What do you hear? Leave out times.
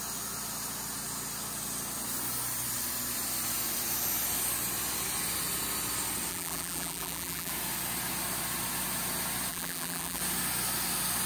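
An engine running steadily.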